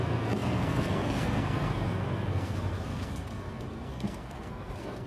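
Road traffic: a motor vehicle's engine passing, loudest in the first two seconds and then easing off, with a few light clicks over it.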